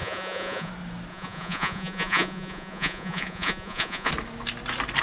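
Irregular plastic clicks and knocks as the stock Intel CPU cooler is unclipped and worked loose from the motherboard by hand, over a low steady hum.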